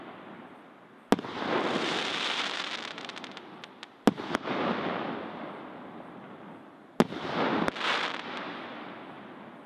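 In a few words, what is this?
firework cake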